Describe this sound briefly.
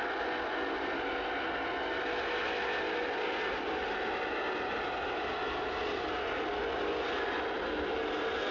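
The four D-18T turbofan engines of an Antonov An-124-100 Ruslan run at high power as it starts its takeoff. The sound is a loud, steady engine roar with a droning whine over it.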